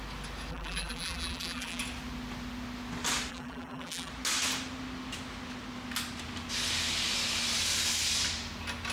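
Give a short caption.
Impact wrench running the new nut onto the upper ball joint stud.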